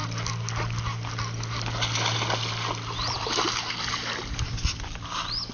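Baitcasting reel cranking steadily as a hooked largemouth bass is reeled in to the bank, with the fish splashing at the surface. The reeling stops a little over three and a half seconds in, and two thumps follow as the fish is lifted out.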